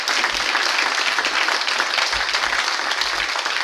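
Live audience applauding, a loud, dense clapping that holds steady.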